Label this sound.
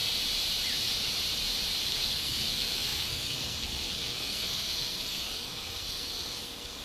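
insects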